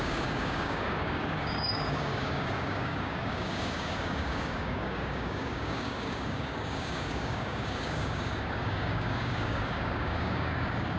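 Steady street traffic noise with a low engine hum that grows a little stronger near the end.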